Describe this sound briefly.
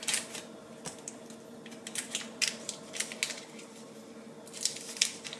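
A small packet crinkling and crackling as long fingernails pick and pull at it, struggling to tear it open: irregular short sharp crackles throughout, with a faint steady hum underneath.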